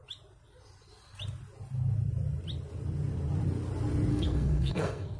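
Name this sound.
songbird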